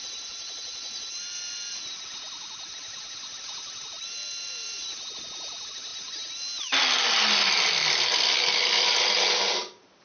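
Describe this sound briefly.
Angle grinder clamped in a bandsaw as a makeshift lathe, grinding a steel pipe bushing down to size.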